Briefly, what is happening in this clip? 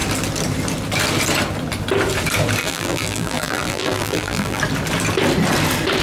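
Rummaging through a fabric pencil case, with pens and other stationery clicking and tapping on a school desk: irregular small clicks and rustles.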